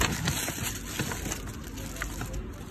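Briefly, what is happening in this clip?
Plastic bin bags and cellophane-wrapped fruit packs rustling and crinkling as a gloved hand rummages through a bin of discarded produce.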